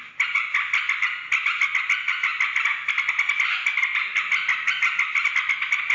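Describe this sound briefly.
Yellow-vented bulbul (trucuk) giving its noisy, rowdy chattering call.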